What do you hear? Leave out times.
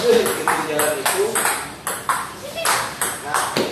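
Table tennis rally.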